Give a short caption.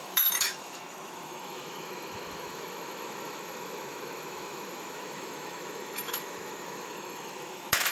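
Homemade brass case annealer running.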